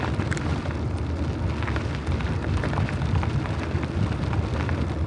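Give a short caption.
Wind rushing over the microphone and tyre rumble from a moving bicycle.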